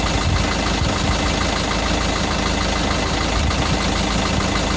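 Steady background hiss and rumble, with a few short low thumps about half a second in, at one second and near the end.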